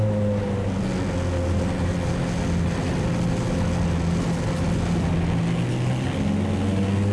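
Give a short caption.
A Dodge Neon race car's four-cylinder engine heard from inside the cabin, its pitch climbing and falling again several times as the driver gets on and off the throttle. A steady hiss of rain and tyre spray runs beneath it.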